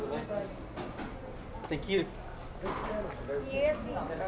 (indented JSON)
{
  "title": "Lisbon, Escolas Gerais, Calçada de São Vicente - cafe, waiting for the train",
  "date": "2010-07-03 11:50:00",
  "description": "cafe, waiting for the train, street ambience. a girl runs back and forth",
  "latitude": "38.71",
  "longitude": "-9.13",
  "altitude": "62",
  "timezone": "Europe/Lisbon"
}